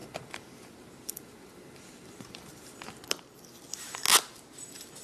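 Tape being peeled off a clear plastic blister pack: scattered crackles and clicks of the plastic, with a short, louder rip about three and a half seconds in.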